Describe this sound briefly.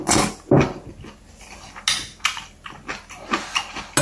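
Close-miked chewing of a rice bowl with braised pork belly and lightly cooked, crunchy onion, with a metal spoon clicking and scraping against a ceramic bowl in many sharp strikes.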